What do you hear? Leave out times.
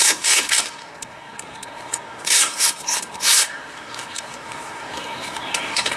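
Rapid, even metallic clicking from a hand tool ratcheting on the rear brake assembly.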